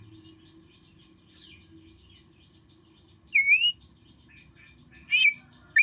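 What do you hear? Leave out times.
Oriental magpie-robin singing in loud bursts of rapid, up-and-down whistled phrases, broken by short pauses.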